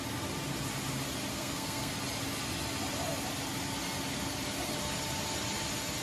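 PTP-3013 CNC point-to-point woodworking machining centre and its dust extraction running steadily while machining a wood panel: a constant machine hum with a low steady tone and a fainter higher whine over a broad noise.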